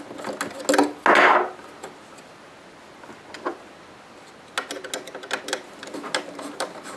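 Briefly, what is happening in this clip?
Hands and a screwdriver working on an opened desktop computer power supply to free its cooling fan: irregular metal clicks, taps and light scraping on the sheet-metal case.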